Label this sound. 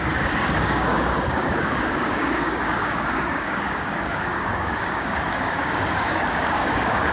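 road traffic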